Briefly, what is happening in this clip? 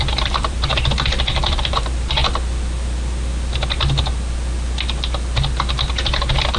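Typing on a computer keyboard: irregular runs of quick key clicks with short pauses between bursts, over a steady low hum.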